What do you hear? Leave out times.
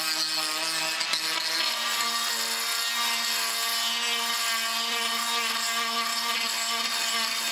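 Cordless DeWalt 20V die grinder running at high speed, a cylindrical burr grinding the outside of a dry apple-wood spoon bowl: a steady high whine over the grinding of the wood.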